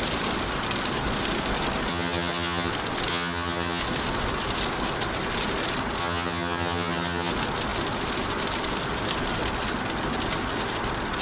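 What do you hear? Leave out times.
Inside a car's cabin while driving in the rain: a steady rumble of engine and road noise, with fine rain patter on the car throughout.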